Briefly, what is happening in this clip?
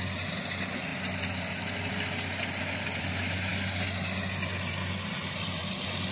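Kubota DC-70 rice combine harvesters running in the field.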